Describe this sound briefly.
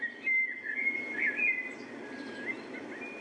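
A whistled tune of held notes joined by short slides, over a steady low rushing noise.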